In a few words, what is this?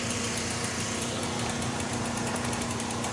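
engine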